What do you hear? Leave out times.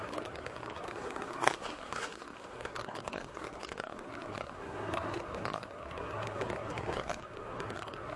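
Car driving along a city street: steady engine hum and tyre noise.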